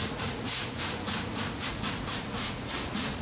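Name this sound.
paintbrush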